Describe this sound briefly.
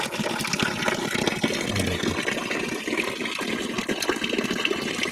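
Spring water running steadily from a pipe outlet into a stone channel.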